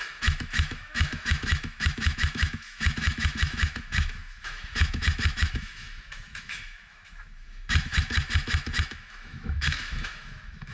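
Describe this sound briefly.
Airsoft rifles firing on full auto.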